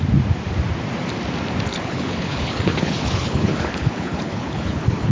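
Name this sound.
wind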